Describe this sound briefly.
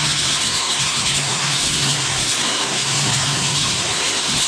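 Angle grinder cutting through the corrugated steel wall of a shipping container.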